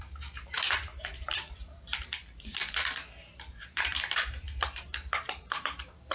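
Silicone pop-it fidget toy having its bubbles pressed: an irregular run of short clicky pops, several a second.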